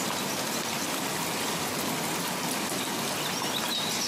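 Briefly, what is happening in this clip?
Steady rain falling.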